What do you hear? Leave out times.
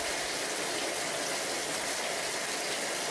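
Kinetic sand crunching and crackling steadily as it is cut with metal cookie cutters and squeezed by hand.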